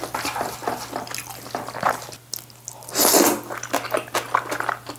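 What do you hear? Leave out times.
Close-miked eating of Jjapaghetti black-bean noodles.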